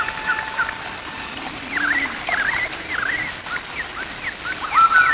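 Songbirds singing in quick chirps and slurred whistles over a steady rush of falling water. Near the end a bird repeats one clear whistled note over and over.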